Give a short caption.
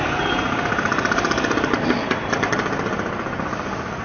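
Busy city street traffic: a steady wash of car, scooter and bus engines and tyres, with several short horn beeps scattered through and people talking around.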